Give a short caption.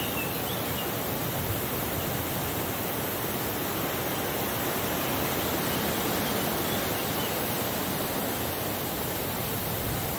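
Summer meadow ambience: a light breeze as a steady rushing hiss.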